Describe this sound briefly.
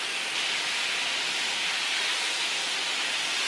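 Steady, even hiss throughout, with no distinct card snaps or taps standing out above it.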